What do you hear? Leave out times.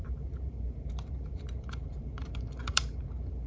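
Hands handling a Sony WM-EX621 cassette Walkman: scattered small clicks, taps and rubbing on its casing and controls, with a few sharper clicks.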